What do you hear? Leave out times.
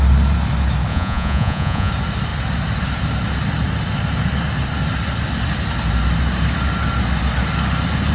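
A dump truck's backup alarm beeping steadily while it reverses, over the low rumble of heavy engines. The engine sound gets louder as the truck comes closer.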